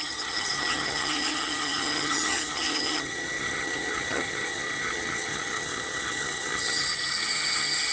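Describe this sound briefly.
Small electric motor of a mini wood lathe running steadily while a file is held against the spinning poplar handle, a rasping scrape that rises and falls as it cuts.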